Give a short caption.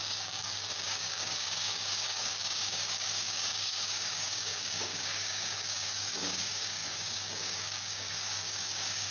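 Brinjal and onion pieces sizzling in hot oil in a nonstick kadai as a spatula stir-fries them, mixing in freshly added spice powders.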